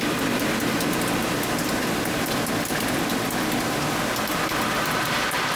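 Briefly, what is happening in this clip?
Blizzard wind with wind-driven snow pattering and ticking against surfaces, like light rain, over a steady noise.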